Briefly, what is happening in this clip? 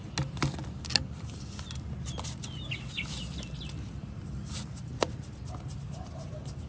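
Metal parts of an angle grinder being handled and fitted by hand: scattered clicks, light knocks and scrapes of the gear housing against the motor housing and the cardboard.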